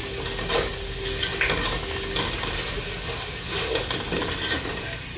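Spatula stirring ground spices frying in a little oil in a cooking pan, a low sizzle with a few sharp knocks of the spatula against the pan. The spices are being slow-fried (bhuna) with ginger-garlic paste.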